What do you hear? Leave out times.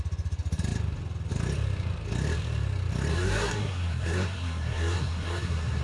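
Yamaha LEXi LX 155 VVA scooter's single-cylinder engine (the NMAX 155 engine), recorded at its stock exhaust, starting and running.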